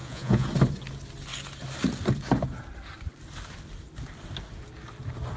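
Wooden rabbit nest box being pushed into a wooden hutch: several knocks and scrapes of wood on wood in the first three seconds, then quieter handling.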